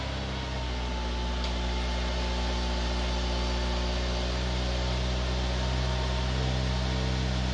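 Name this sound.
car engine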